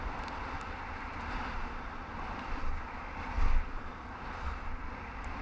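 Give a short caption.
Wind buffeting a helmet-mounted camera at skiing speed, over a steady hiss of skis sliding and scraping on snow.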